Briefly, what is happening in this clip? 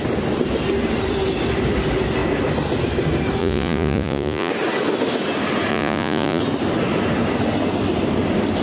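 Freight cars passing at speed: steel wheels rolling on rail in a continuous rumble, with a steady humming tone from the wheels and irregular clicks as they cross rail joints.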